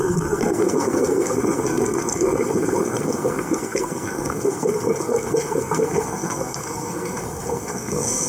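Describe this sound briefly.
Scuba regulator breathing underwater: three stretches of exhaled bubbles bubbling and crackling.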